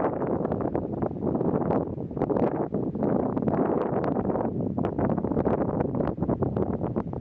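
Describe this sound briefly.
Wind buffeting the camera's microphone.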